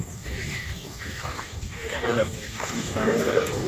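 Irish Wolfhound pups vocalising as they play-fight and chase, loudest a little after halfway, over a steady low rumble of wind on the microphone.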